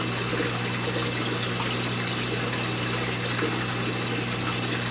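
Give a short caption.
Saltwater aquarium's pump and filtration running: a steady trickle and rush of moving water over a low, even motor hum.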